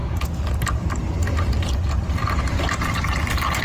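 Used engine oil pouring in a stream from the oil-pan drain hole into a drain pan: a faint, steady splashing with a few small drip-like ticks, growing a little louder near the end.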